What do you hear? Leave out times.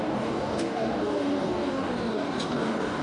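Tatra T6A5 tram heard from its driver's cab, running slowly on street track, with its electric drive whining in tones that glide up and down in pitch.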